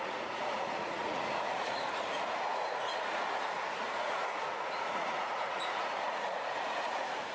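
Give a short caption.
Diesel freight locomotive running past close by.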